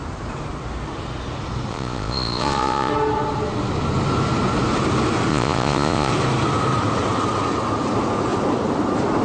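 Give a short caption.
Passenger train led by a diesel locomotive approaching, its engine growing louder.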